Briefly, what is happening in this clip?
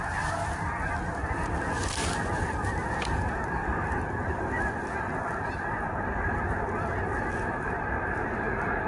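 A huge flock of snow geese calling all at once: a dense, unbroken chorus of honking over a low rumble.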